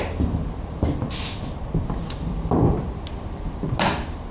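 A brief hiss of rubber-based contact adhesive being sprayed about a second in, then three sharp wooden knocks and thuds, the loudest near the end.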